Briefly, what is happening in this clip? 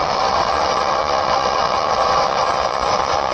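Sound-equipped HO-scale Southern Pacific diesel locomotive models running, their sound decoders playing diesel engine sound through small speakers.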